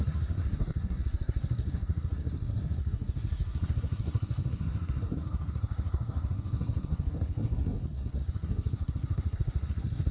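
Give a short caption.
John Deere 7530 tractor's six-cylinder diesel engine running steadily under load while driving Lely Splendimo front and rear disc mowers through grass. The higher-pitched machine tones fade as the tractor moves away, leaving a steady low rumble.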